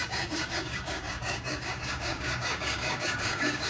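A thin hand-held saw blade sawing through a green bamboo pole in even back-and-forth strokes, a steady rhythmic scraping.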